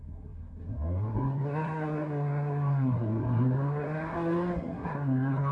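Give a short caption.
Rally car engine idling at the stage start.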